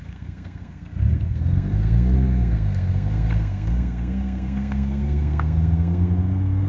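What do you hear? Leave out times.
Single-turbo 1997 Toyota Supra Mk4 straight-six with a TRD exhaust.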